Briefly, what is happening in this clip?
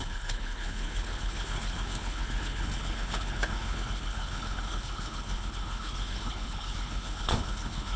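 Jaguar XJS V12 engine running at a low, steady idle, one bank of its cylinders without compression.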